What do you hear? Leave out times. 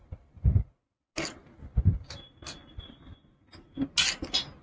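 A hex (Allen) key working in the rocker-block bolts of a Royal Enfield cylinder head as they are tightened by hand: irregular metallic clicks, taps and scrapes.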